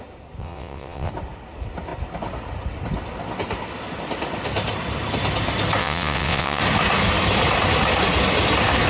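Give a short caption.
JR Shikoku 2700 series diesel multiple unit approaching and passing close by, growing steadily louder.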